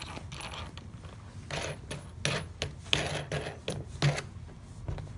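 Handling noise of a wooden hand bobbin winder being clamped to a table: scattered clicks, light knocks and rustles, busiest in the middle, with a sharp click near the end.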